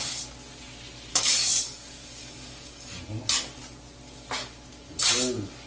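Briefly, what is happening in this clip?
Spatula scraping and turning fried rice in a wok, about six separate strokes at uneven intervals, over a light sizzle of the frying rice.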